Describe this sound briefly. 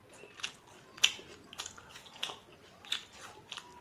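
Close-miked chewing of puri with chole masala.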